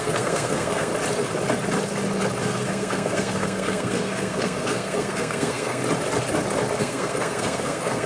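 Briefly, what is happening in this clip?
LG front-loading washing machine drum turning wet towels with its door open: the motor hums steadily while water sloshes in the drum.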